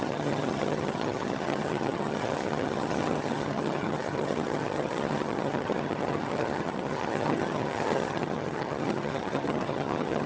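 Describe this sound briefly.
A passenger train running steadily, heard at an open coach window: a continuous rush of wind and the rolling noise of wheels on rails, with a few faint clicks.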